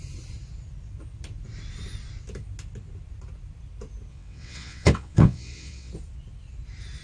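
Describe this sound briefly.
Scattered knocks and clunks as a Milwaukee M12 FUEL 3/8-inch cordless ratchet is handled against a wooden block during disassembly.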